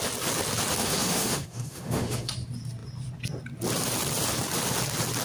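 Crisp fried molen pastries crunching as they are bitten and chewed close to the microphone, mixed with a plastic bag rustling.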